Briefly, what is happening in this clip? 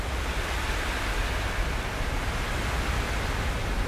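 Sea waves washing in.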